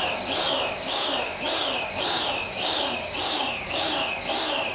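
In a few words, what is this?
pressure washer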